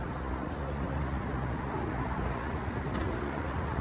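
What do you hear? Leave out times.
Road traffic: a steady rumble of passing cars.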